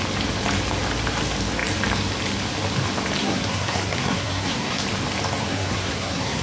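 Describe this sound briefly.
Potato wedges sizzling and crackling in hot oil in a frying pan, with small pops throughout.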